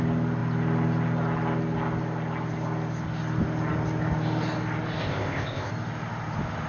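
A motor droning steadily at one constant pitch, with a few faint clicks over it.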